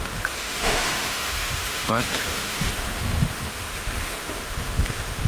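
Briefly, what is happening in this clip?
Steady outdoor background noise with faint distant voices.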